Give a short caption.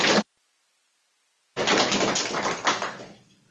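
Audience applauding.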